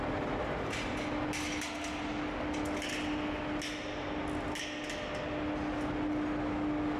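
Overhead crane running steadily with a constant hum while it holds a heavy suspended load, with several sharp metallic knocks and clinks between about a half and four and a half seconds in.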